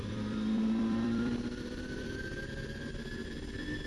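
Nissan RB26 twin-turbo straight-six in an R32 Skyline, heard from inside the cabin, accelerating hard with its pitch climbing steadily as the revs rise.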